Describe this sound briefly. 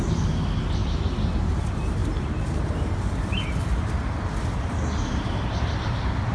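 Outdoor ambience.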